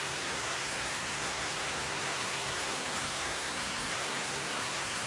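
Steady rain falling on a wet wooden deck.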